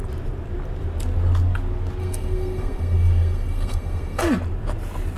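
Close-up eating sounds of crisp lettuce salad: soft chewing with scattered small crunches over a low steady hum, and one sharp slurp, falling in pitch, about three-quarters of the way through as a spoonful goes into the mouth.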